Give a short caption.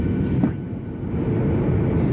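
Boeing 737-800 cabin noise from a window seat over the wing during the landing approach: a steady rush of airflow and the CFM56-7B engines, with a thin whine in several steady tones.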